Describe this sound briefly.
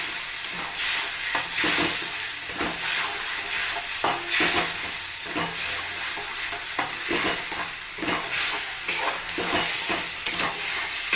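A spatula stirring and scraping a thick poppy-seed paste masala in a metal kadai, with the masala sizzling in oil underneath. There are frequent small clicks of the spatula against the pan.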